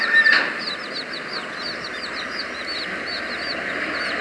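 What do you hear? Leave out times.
A brood of young chicks peeping rapidly and without pause.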